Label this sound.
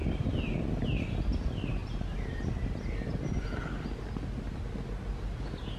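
bird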